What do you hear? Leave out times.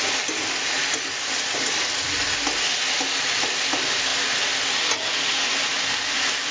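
Sliced green banana and potato pieces sizzling steadily as they fry in a wok, with a spatula stirring and scraping through them.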